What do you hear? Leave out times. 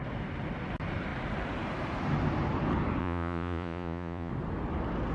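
Road traffic noise.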